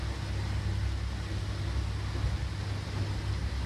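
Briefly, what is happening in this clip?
Boat under way: a steady low engine drone under the rush of water and wind buffeting the microphone.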